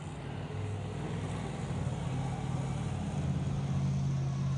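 Monster truck's big-block V8 engine running as the truck drives across a dirt arena, a steady low engine note that grows louder and steadier from about three seconds in.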